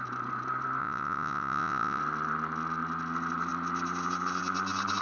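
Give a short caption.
Aprilia AF1 two-stroke motorcycle engine running under way.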